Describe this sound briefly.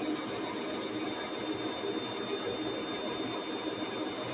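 Lucas horizontal boring mill taking a milling cut along an aluminium bracket under steady table feed: an even cutting noise with a thin high whine over it.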